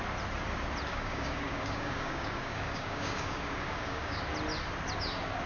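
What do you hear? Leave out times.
A bird calling over and over in the background.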